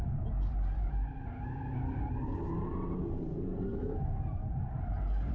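Hyundai Ioniq 5 N electric car driven hard around a gymkhana cone course, its tyres squealing and skidding through the turns over a heavy low rumble.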